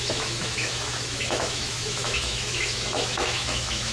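Milkfish (bangus) frying in hot oil in a pan: a steady sizzle broken by a few sharp clicks, the loudest about three and a half seconds in.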